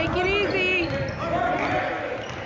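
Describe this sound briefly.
A basketball bouncing on the hardwood gym floor during play, with many short knocks, under the voices of players and spectators, echoing in the large gym.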